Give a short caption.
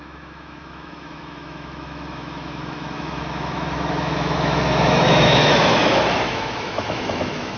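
A DB class 218 diesel-hydraulic locomotive hauling double-deck coaches approaches and passes.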